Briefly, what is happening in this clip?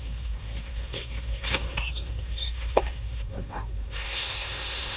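Chopped onion and green chilli hitting hot oil in a metal kadai and sizzling, stirred with a metal spatula that clicks and scrapes against the pan.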